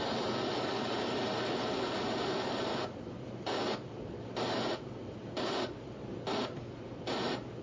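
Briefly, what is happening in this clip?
FM radio static hissing from the iHome iH36 clock radio's speaker. No station comes in because there is no antenna.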